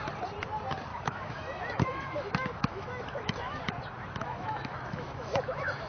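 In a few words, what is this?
soccer ball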